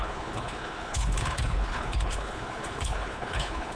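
Typing on a computer keyboard: a run of irregularly spaced keystrokes.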